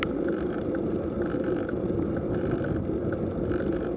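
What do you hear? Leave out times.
Steady, muffled road and wind noise picked up by a camera riding on a bicycle climbing a paved road.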